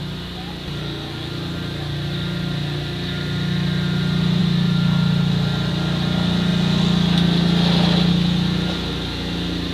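A low engine hum drones steadily, swelling louder from about three and a half seconds in and easing off again near the end.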